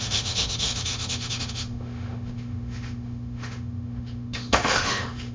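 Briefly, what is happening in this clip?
Sandpaper scuffing a fiberglass rocket airframe tube along the fin root in rapid back-and-forth strokes, in two bouts.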